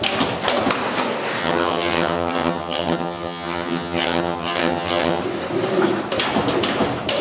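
AEM Unicore transformer-core machine cutting silicon-steel strip into laminations: irregular sharp metallic clacks, some in quick clusters, over the continuous rattle and scrape of the thin steel sheets sliding against each other as they feed out and are handled.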